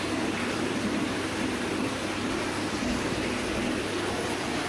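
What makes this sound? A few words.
running water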